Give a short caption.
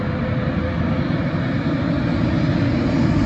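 Twin-engine jet airliner's turbofan engines at take-off power.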